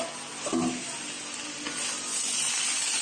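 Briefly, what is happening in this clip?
Sliced potatoes sizzling in mustard oil in a kadai while a spatula stirs and turns them.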